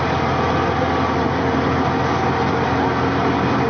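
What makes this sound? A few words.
truck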